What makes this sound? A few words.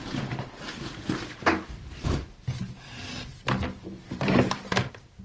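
laptop handling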